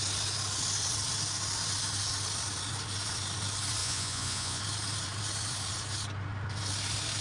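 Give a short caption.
Wood lathe running with a steady low motor hum while abrasive paper hisses against the spinning wood.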